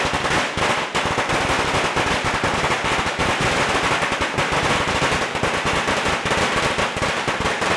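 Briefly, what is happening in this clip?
A long hanging string of Chinese firecrackers going off in a dense, rapid, unbroken crackle of bangs, loud throughout.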